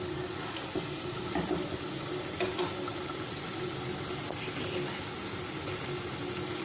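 Palm fruit fritters deep-frying in hot refined oil in a frying pan: a steady soft sizzle with a few faint pops. A continuous high-pitched trill runs under it.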